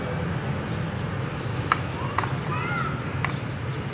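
Outdoor background: a steady low rumble with a few sharp clicks, and two short arching calls, a bird or a distant voice, about two seconds in.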